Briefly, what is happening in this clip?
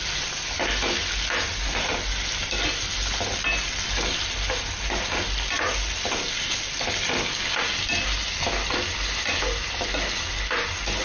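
Chopped tomato, bottle gourd and drumstick pieces frying in hot oil in a nonstick pan, making a steady sizzle.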